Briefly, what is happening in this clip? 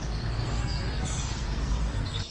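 Songbirds chirping and trilling over the steady low rush of a shallow stream running over stones.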